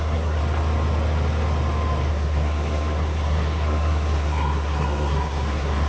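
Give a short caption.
LiuGong B160C crawler bulldozer's diesel engine running steadily under load as the machine pushes soil with its blade: a loud, even, low hum with mechanical noise over it.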